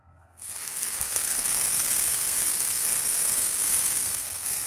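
Onion paste dropped into hot mustard oil in a frying pan, sizzling loudly and steadily; the sizzle starts suddenly about half a second in.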